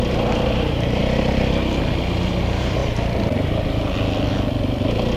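Motocross bike's engine idling steadily, its note holding level without revving.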